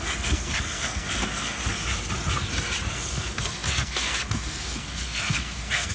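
Car wash vacuum hose running: a steady rushing hiss with a faint hum as the nozzle sucks over the floor mat and seat, with a few knocks as it bumps the interior. It cuts off suddenly near the end.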